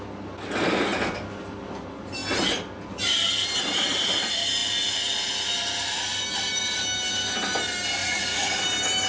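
Knocks and clanks from a hydraulic engine crane being worked, then, a little over two and a half seconds in, a steady high metallic squeal with several held pitches sets in and carries on as the crane lowers the engine.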